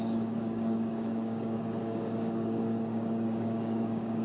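Passenger aircraft engines droning steadily, heard inside the cabin as a loud, even hum with a strong steady low tone.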